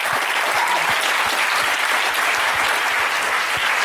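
Audience applauding, a dense, even patter of many hands clapping that cuts off suddenly near the end.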